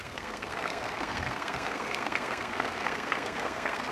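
A large crowd applauding, swelling over the first second and then holding steady.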